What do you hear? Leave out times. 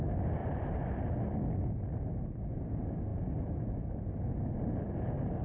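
Wind buffeting the camera's microphone in paragliding flight.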